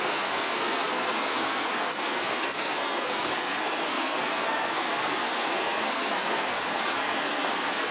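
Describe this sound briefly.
River rushing through white-water rapids: a steady, unbroken noise of fast-flowing water.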